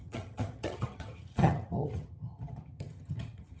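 Tarot cards being handled and flicked through, a run of sharp papery clicks about four a second, then sparser, fainter clicks.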